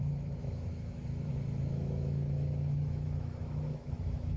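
A steady low mechanical hum from a running motor or engine, with a brief dip in level near the end.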